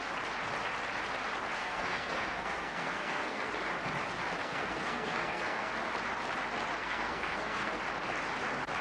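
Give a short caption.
Theatre audience applauding.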